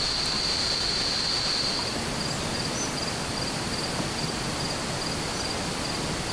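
High-pitched insect trilling, steady at first, then fading about one and a half seconds in to faint chirps about three a second.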